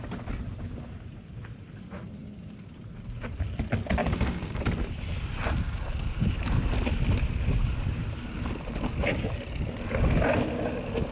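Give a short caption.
Mountain bike ridden down a rocky trail strewn with dry bamboo leaves: tyres crunching over leaves and rock, the bike clattering over bumps, and wind buffeting the microphone.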